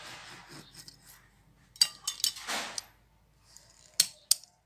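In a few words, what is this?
pruning saw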